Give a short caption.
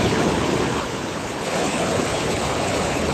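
Small sea waves breaking and washing in the shallows.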